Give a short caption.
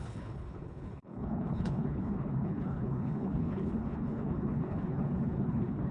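Steady cabin noise of an Airbus A330-300 airliner in cruise, heard from a window seat beside the engine: a loud, even drone of engine and airflow.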